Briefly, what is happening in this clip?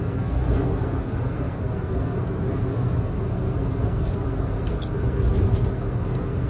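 Steady road and engine drone heard inside a moving car's cabin, with a few faint clicks.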